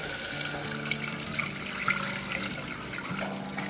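Water poured from a jug into a pot of hot oil and spice paste, a steady splashing pour that fades away near the end.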